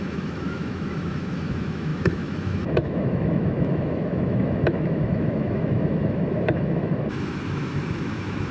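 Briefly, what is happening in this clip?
Shallow, rocky river rushing steadily, with a few short sharp clicks scattered through.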